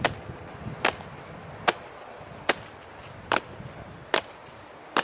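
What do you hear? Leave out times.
East German honour-guard soldiers goose-stepping in unison, their boots striking the stone paving in a sharp, even beat.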